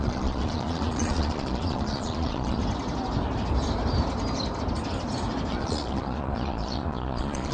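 A few faint, scattered bird chirps over a steady background hiss.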